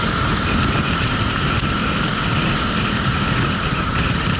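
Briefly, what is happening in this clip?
Voge 300 Rally's single-cylinder engine idling.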